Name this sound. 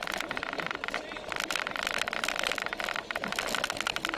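bicycle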